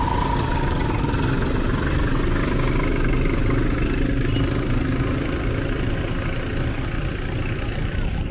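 Road traffic: car and motor-rickshaw engines running steadily as vehicles pass through a roundabout.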